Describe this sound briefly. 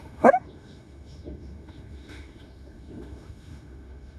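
Birds chirping.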